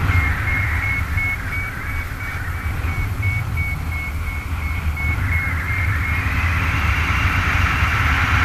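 Wind noise on the microphone in paraglider flight, a low steady rumble. A faint high-pitched beeping sounds over the first half.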